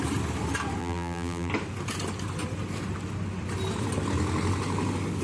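Diesel engine of a Manitou backhoe loader running steadily with a low hum, with a few short knocks about a second and two seconds in.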